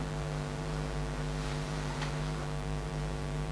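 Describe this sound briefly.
Steady electrical mains hum, buzzy with a stack of overtones and unchanging in pitch or level.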